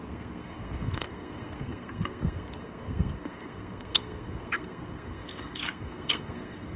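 A person chewing a Mentos candy: irregular soft mouth clicks and small crunches.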